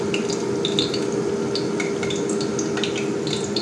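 Chicken frying in hot cooking oil: a steady sizzle with small scattered crackles, over a faint steady hum.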